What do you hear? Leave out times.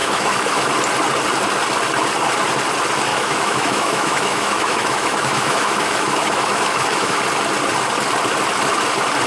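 Mountain creek water pouring over a small waterfall and splashing steadily into a rock pool.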